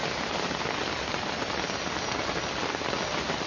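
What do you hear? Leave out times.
Steady rain falling on a paved lane and the surfaces around it, an even hiss of many drops with no let-up.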